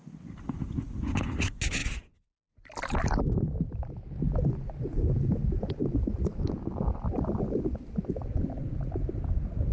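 Water splashing over a camera's microphone as it goes under the surface. After a brief dropout comes the underwater sound of a spring run heard through the camera: a dense low rumble with many small knocks and clicks.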